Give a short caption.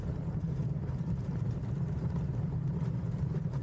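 DN-class iceboat sailing fast over ice: a steady low rumble of the runners on the ice, with wind rushing past.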